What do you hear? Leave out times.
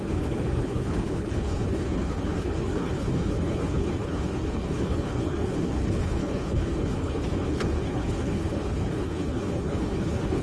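Steady low rumble of a Boeing 737-500's cockpit during taxi: its CFM56 engines at idle, with airflow and the rumble of the wheels rolling over the taxiway, under a faint steady hum.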